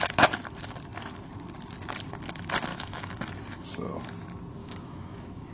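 Foil trading card pack being torn open and crinkled by hand: a few sharp crackles in the first half second, then softer scattered rustles as the cards are slid out of the wrapper.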